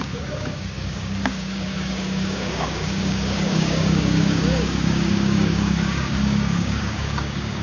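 A low, steady engine hum that grows louder through the middle and eases off near the end, with faint voices and a few light clicks.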